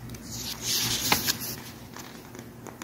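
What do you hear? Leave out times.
Pages of a small paper instruction booklet being handled and flipped: faint rustling.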